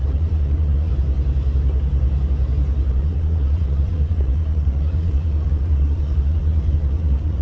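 A steady low hum with a slight rapid pulsing, unchanged throughout.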